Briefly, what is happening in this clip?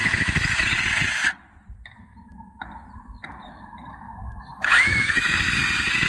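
Battery-powered cordless drill boring mounting holes into a boat's transom through an anchor bracket.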